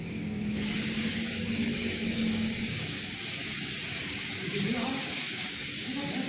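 Basket-lift mechanism of a stainless-steel water-oil mixed fryer raising the mesh frying basket out of the empty tank: a steady hissing noise that starts about half a second in and holds level.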